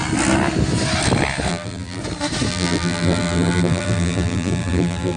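Compass 7HV electric RC helicopter flying 3D aerobatics: the rotor blades whooshing and the motor whining, the loudness rising and falling as it manoeuvres.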